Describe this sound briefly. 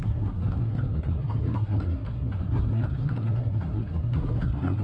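Horse-drawn calesa rolling over cobblestones: the horse's hooves clip-clop against a steady low rumble and rattle from the cart's wheels.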